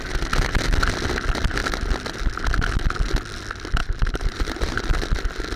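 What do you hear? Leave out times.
Go-kart engine running continuously while the kart is driven around a track, recorded by a camera mounted on the kart, with a dense low rumble and rapidly fluctuating loudness.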